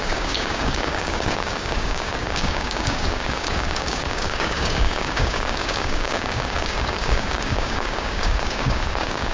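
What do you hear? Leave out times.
Heavy rain falling steadily, with many close individual drops landing as short clicks and low thumps over the dense hiss of the downpour.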